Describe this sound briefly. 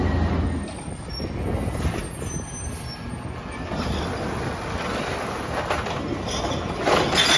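Natural-gas engine of a Peterbilt 320 automated side-loader garbage truck running with a hydraulic whine that rises and falls as the arm works.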